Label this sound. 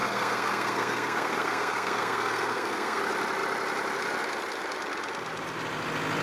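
tractor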